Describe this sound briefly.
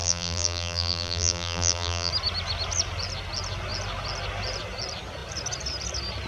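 Oriental skylark calling.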